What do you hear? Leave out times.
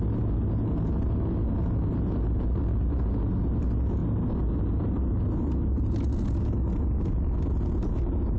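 Volkswagen Passat driving steadily, heard from inside the cabin: a constant low rumble of engine and tyre noise.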